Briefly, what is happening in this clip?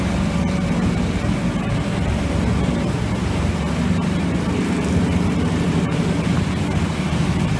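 Hitachi EX-1200 excavator's diesel engine running steadily under load as it digs limestone.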